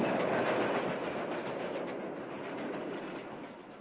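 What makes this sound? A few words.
fire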